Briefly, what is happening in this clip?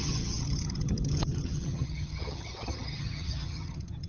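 Wind rumble and clothing rubbing against a body-worn camera's microphone, with several runs of rapid clicks, while the angler scrambles on the bank.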